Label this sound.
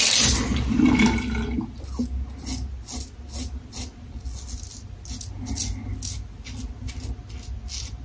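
water tap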